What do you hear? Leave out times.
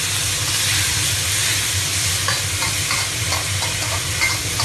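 Chopped tomatoes sizzling in hot oil in a wok.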